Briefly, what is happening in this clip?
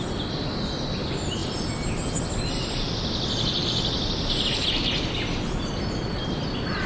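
Wild birds calling and chirping on and off, with some short high trills, over a steady background hiss.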